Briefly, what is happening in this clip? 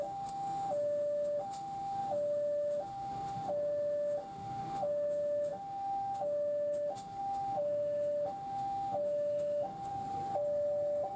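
Railway level-crossing warning alarm sounding a steady two-note signal, a higher and a lower tone alternating evenly, over the rumble and wheel clatter of a passing train led by two CC203 diesel-electric locomotives.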